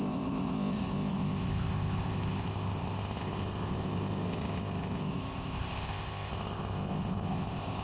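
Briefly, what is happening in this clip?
Polaris Scrambler 850 ATV's twin-cylinder engine running as it rides a dirt trail.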